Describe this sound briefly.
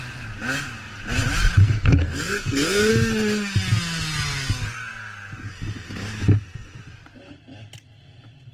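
Dirt bike engine revving in short bursts along a rough trail.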